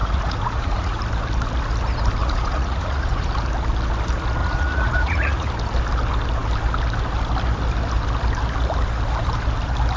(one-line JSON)
{"title": "Shinjocho, Moriyama, Shiga Prefecture, Japan - Yasugawa Small Rapids", "date": "2014-07-18 10:35:00", "description": "Yasugawa (river) small rapids, crow, Japanese bush warbler, aircraft, and traffic on a nearby bridge, Shinjo Ohashi.", "latitude": "35.10", "longitude": "135.99", "altitude": "84", "timezone": "Asia/Tokyo"}